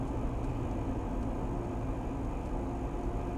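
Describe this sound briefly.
Mercedes-Benz car cruising at about 65 km/h, a steady drone of tyre, road and engine noise heard from inside the cabin.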